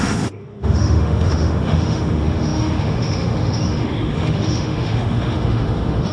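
Outdoor ambience: a low steady rumble with faint, short, high bird chirps every second or so. The sound drops out briefly about half a second in.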